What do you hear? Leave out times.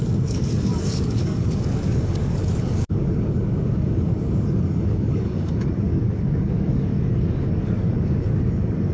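Steady, deep cabin noise of a Boeing 787 airliner in cruise flight: even engine and airflow rush heard from a passenger seat, with faint voices in the cabin now and then.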